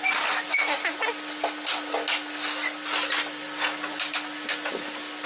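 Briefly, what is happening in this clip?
Wooden folding reclining chair being folded up.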